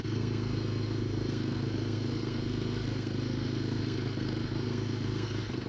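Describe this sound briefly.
Kawasaki KLX110 pit bike's single-cylinder four-stroke engine running steadily.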